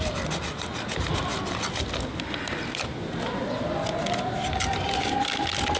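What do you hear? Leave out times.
Sheets of paper being unfolded and handled, rustling and crackling in short bursts.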